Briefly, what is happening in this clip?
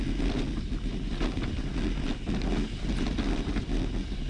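Mountain bike ridden over rough trail: a steady low rumble of wind on the camera microphone, with constant small rattles and knocks from the bike.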